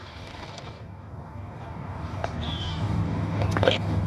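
A low engine-like rumble grows steadily louder through the second half, like a distant motor vehicle. A bird gives one short falling chirp about two-thirds of the way in, and there are a couple of faint clicks.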